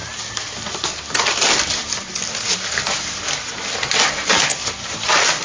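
Corrugated cardboard packaging being handled while a box is unpacked: flaps and sheets bent, folded and dragged, crunching and scraping in several irregular bursts.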